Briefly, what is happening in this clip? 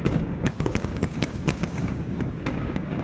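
Aerial fireworks display at full intensity: shell bursts, bangs and crackle follow one another in quick, overlapping succession without a break.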